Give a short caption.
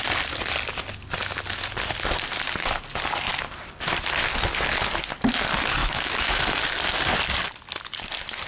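Plastic packaging crinkling and rustling in uneven bursts as bubble-wrap mailers and plastic wrapping are unwrapped by hand, with short pauses between handfuls.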